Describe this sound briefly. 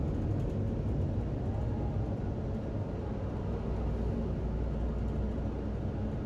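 Interior of a Mercedes-Benz Citaro single-deck bus on the move.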